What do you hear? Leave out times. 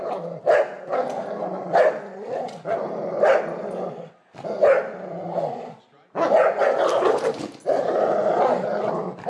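Two Entlebucher Mountain Dogs growling and barking in a game of tug: play growling, not aggression. Sharp barks come in quick runs between longer stretches of continuous growling.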